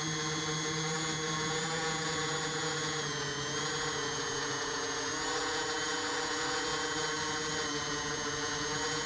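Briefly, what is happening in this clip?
Small multirotor drone's electric motors and propellers whining, the pitch rising and falling with the throttle.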